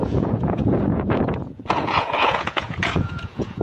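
A wooden skateboard hits the concrete and scrapes along it with a sudden clatter about two seconds in, after a stretch of rumbling wind and movement noise, during an attempt at a 50-50 grind on a curb.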